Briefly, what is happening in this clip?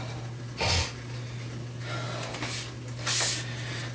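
A man breathing hard to catch his breath after a set of push-ups.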